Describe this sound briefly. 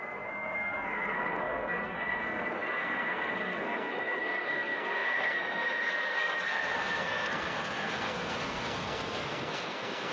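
Boeing 747's four jet engines on final approach as it passes overhead: a high whine over a broad jet rumble.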